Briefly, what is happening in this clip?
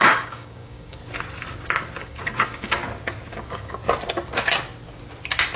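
A plastic Blu-ray case and its contents being handled.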